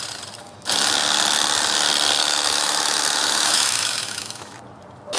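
Electric fillet knife running in bursts: it dies away over about a second, restarts abruptly, runs steadily for about three seconds, dies away again and starts up once more near the end.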